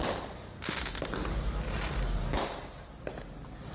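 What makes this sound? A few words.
car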